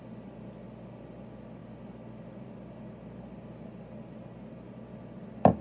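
Steady low room hum and hiss while a boy drinks water from a plastic cup, with no clear gulps heard. Near the end comes one sudden, short, loud sound as he finishes drinking and takes the cup from his mouth.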